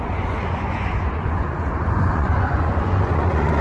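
Low, steady motor-vehicle rumble with a noisy hiss, growing gradually louder.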